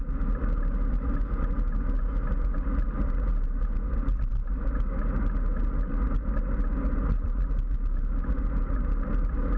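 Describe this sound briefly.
Steady rush of wind and road noise on a handlebar-mounted camera on a bicycle riding at speed along a highway shoulder, heaviest in the low rumble, with motor traffic passing in the next lane.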